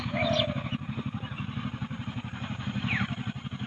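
A faint engine running steadily at a distance, a low, evenly pulsing sound. A short falling chirp comes about three seconds in.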